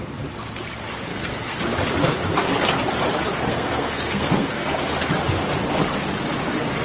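Small sea waves washing against a rocky shoreline, a steady rush of water that grows louder about one and a half seconds in.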